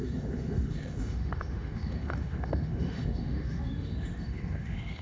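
Small songbirds chirping and singing in short repeated phrases, with a quick trill near the end, over a steady low rumbling noise.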